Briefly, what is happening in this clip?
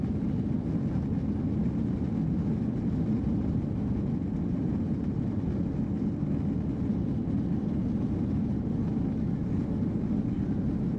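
Steady cabin noise of an airliner taxiing: a low, even rumble and engine hum heard from inside the passenger cabin.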